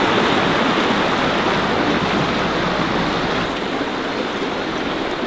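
Shallow river rushing over rocks and riffles, a steady rush of water that drops a little in level about three and a half seconds in.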